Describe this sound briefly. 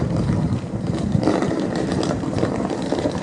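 Yellow self-propelled on-track maintenance machine running along the line away from the listener.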